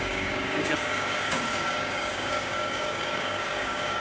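Edge vacuum laminating machine running after its start button is pressed, a steady mechanical hum as its pump draws the chamber down to vacuum, with a sharp click about one and a half seconds in.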